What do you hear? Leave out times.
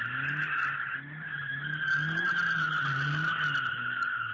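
Nissan 200SX drifting.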